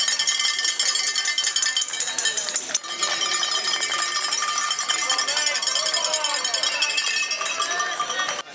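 Roadside crowd cheering and shouting encouragement over cowbells ringing continuously. The sound breaks off sharply near the end, then the crowd noise resumes.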